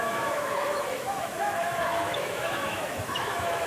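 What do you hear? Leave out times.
Crowd noise in a basketball arena, many voices at once, with a basketball bouncing on the hardwood court during play.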